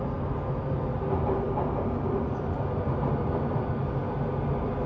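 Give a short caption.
Yokohama Municipal Subway 3000A-series train running on the line.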